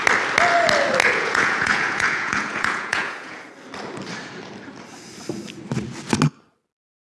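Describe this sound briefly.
Congregation applauding in a large hall.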